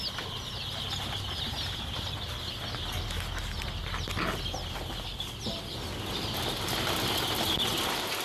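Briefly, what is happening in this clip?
A brooder full of young chicks peeping constantly in a dense, high chorus.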